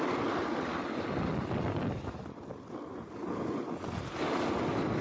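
Wind rushing over the microphone together with the swish of skis sliding on packed snow during a downhill run, louder near the start and again near the end.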